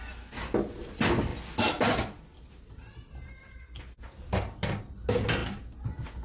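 Fingers mashing and mixing fried garlic in a bowl, knocking and scraping against the bowl, with the sharpest knocks about a second and a half and one and a half seconds in and quieter scrapes after.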